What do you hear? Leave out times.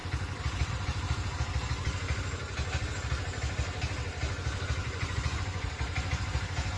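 A small engine running steadily at an even idle-like speed, with a low, fast pulsing throb.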